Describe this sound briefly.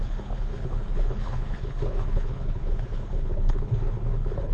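Off-road Jeep Wrangler on mud-terrain tyres crawling along a dirt trail.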